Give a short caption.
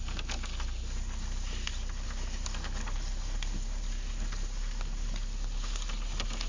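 Canoe being pulled quickly across a grass field: a loud, steady low rumble with many small clicks and rattles throughout.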